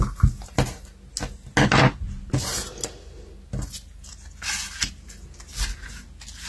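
Small craft scissors snipping through pink satin ribbon, with a few light clicks and then a loud double snip about one and a half seconds in. Soft rustling follows as the ribbon and card are handled.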